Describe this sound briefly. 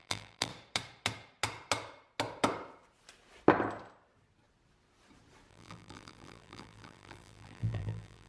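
Hammer tapping on the bolted follower plate of a steam engine piston, seating it over the new rings. A few scattered knocks.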